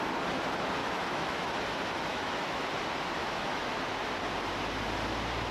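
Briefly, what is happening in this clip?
Steady outdoor rushing noise, easing slightly.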